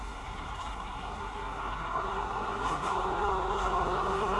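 Coupled 730ML diesel multiple units approaching, engine and running noise growing steadily louder.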